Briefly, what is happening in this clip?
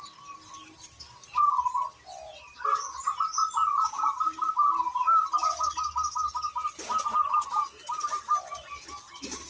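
Zebra dove (perkutut) cooing: fast runs of clipped coo notes strung together, broken by a few single coos.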